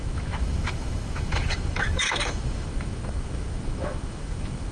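Handling noise on a small keychain video camera's built-in microphone: scattered light clicks and rustles, with a louder rustling scrape about two and a half seconds in, over the microphone's steady hiss.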